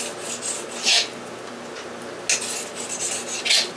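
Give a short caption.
Kitchen knife slicing raw chicken breast into strips.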